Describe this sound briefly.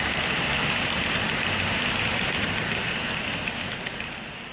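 N scale model train running on its track.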